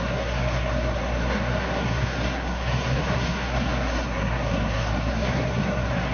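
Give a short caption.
Cat D5K2 XL crawler dozer's diesel engine running steadily under load as the dozer pushes dirt.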